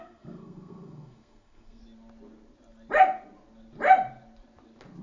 alto, via roma, dog, radio and bell
in a small street of the village, a dog endlessly barking, parallel a radio sport show, a human snoaring and the hour bell of the village. finally the female owner of the dog appears
soundmap international: social ambiences/ listen to the people in & outdoor topographic field recordings